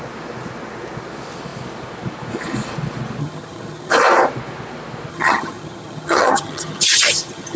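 Mechanical pencil scratching lines on drafting paper along a plastic triangle: a couple of faint scratches, then from about halfway a run of short, louder strokes about a second apart.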